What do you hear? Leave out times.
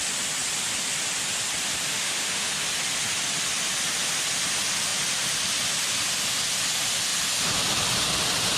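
Waterfall pouring into a rock pool.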